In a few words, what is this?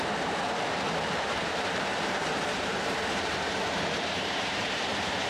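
freight train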